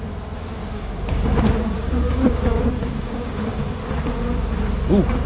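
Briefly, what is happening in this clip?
A swarm of honey bees buzzing around an opened hive, with single bees zipping close past the microphone in rising and falling whines. The colony is disturbed and not happy at having its hive opened.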